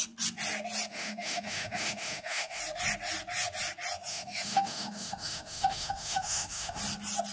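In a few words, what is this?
sandpaper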